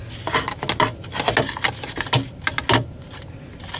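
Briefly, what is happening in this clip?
Metal forks scraping and clinking against a ceramic bowl while shredding cooked rotisserie chicken: irregular clicks and short scrapes.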